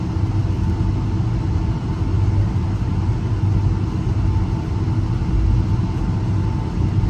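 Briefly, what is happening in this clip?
Boeing 757 cabin noise heard from a passenger seat: a steady low rumble from the jet engines and airflow.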